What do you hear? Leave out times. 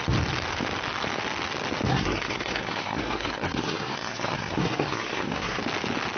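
Dense, continuous crackle of many firecrackers going off at once, with scattered deeper bangs among them.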